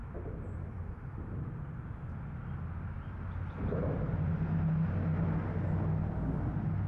under the Parmer Ln overpass, Austin TX
sounds of the highway above as cars pass overhead